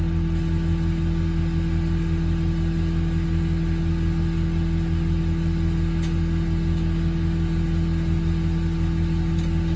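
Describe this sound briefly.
Car crusher's engine running at a steady speed, a constant low drone that does not change.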